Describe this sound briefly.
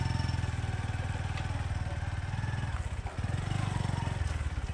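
Bodaboda motorcycle taxi's small engine running as it carries two riders along a dirt road.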